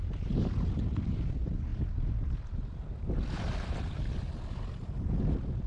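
Wind buffeting the microphone: a heavy, gusting low rumble, with a brief plastic rustle from the bait packet about three and a half seconds in.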